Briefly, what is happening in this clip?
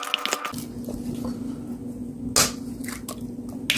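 Wooden spoon beating eggs into thick choux pastry dough in a stainless steel saucepan: wet squelching and scraping in two long spells of stirring.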